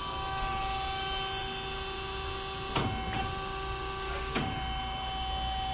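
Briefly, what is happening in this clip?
Peerless VB-1820XL vertical band saw running steadily, a machine whine of several held tones from its three-phase motor and blade drive.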